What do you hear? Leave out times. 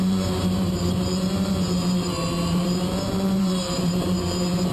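DJI Phantom quadcopter's motors and propellers buzzing steadily, heard from the camera mounted on the drone itself, the hum wavering slightly in pitch as it gains height.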